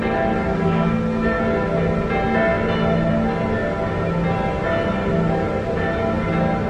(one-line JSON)
{"title": "Bad Gastein, Österreich - osterglocken & wasserfall", "date": "2015-04-04 20:38:00", "description": "osterglocken & wasserfall, von der villa solitude aus", "latitude": "47.12", "longitude": "13.13", "altitude": "998", "timezone": "Europe/Vienna"}